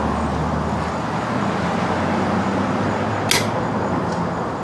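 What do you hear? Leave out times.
Steady background ambience, an even low rumble and hiss.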